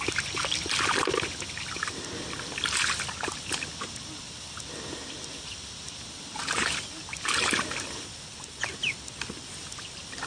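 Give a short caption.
Hands and feet squelching and sloshing in thick mud and shallow muddy water, groping by hand for fish. Scattered, irregular squelches and splashes.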